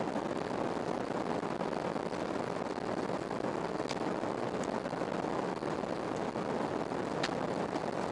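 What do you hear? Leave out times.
Airbus airliner's jet engines at takeoff thrust, heard from inside the cabin as a steady loud rushing noise through the takeoff roll and lift-off into the climb.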